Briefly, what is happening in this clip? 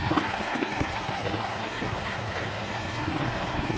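Steady rushing noise of running water.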